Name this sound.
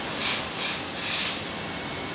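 paint sprayer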